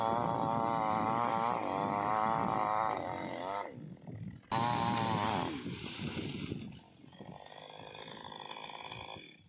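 Two-stroke chainsaw cutting through a felled tree trunk, its engine pitch wavering under load. It breaks off about three and a half seconds in, starts again abruptly about a second later, then settles to a quieter, steadier running near the end.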